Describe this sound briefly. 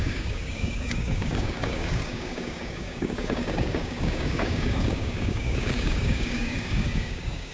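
Wind rushing over the action-camera microphone, mixed with mountain bike tyres rolling over dry, sandy dirt during a descent.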